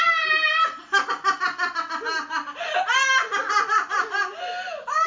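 Loud laughter and high-pitched squeals from a woman and young children, with long held cries at the start and near the end.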